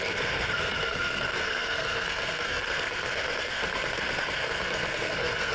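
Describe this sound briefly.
Radio-controlled car running down an asphalt road, its motor and drivetrain giving a loud, steady whine that wavers slightly in pitch, over rough rattling road noise.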